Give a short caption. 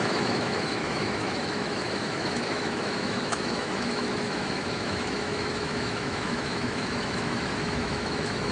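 Crickets chirping in a steady high-pitched night chorus, with a steady low hum and faint hiss underneath.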